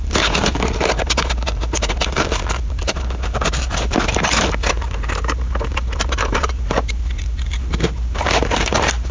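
Stiff clear plastic clamshell packaging being handled and pried apart to free a small diecast model truck: irregular crackles, clicks and scrapes of the plastic.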